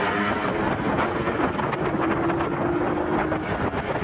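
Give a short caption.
Motorcycle engines running on the move under heavy wind noise on the microphone; a steady engine note comes and goes several times, rising slightly each time.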